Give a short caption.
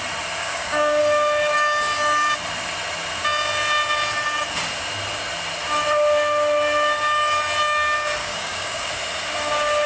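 CNC router spindle whining at a steady pitch as the bit cuts into a wooden door panel, over the hiss of cutting.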